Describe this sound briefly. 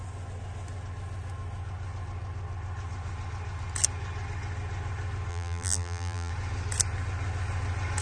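GE C36-7i diesel-electric locomotive approaching: a low, steady engine drone growing louder.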